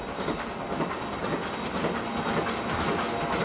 Sound effects > Other mechanisms, engines, machines
a recording I made of our offset press running and stopping.